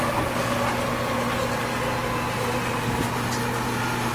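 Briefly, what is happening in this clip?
Steady running noise inside a moving passenger train carriage, with a low, even motor hum under it.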